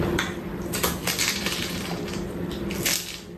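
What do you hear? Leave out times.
Eating sounds: crisp crunching bites into a toasted chicken burrito and chewing, a scatter of short crackles over a steady low hum.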